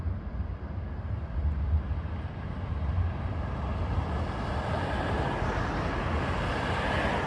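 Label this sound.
tram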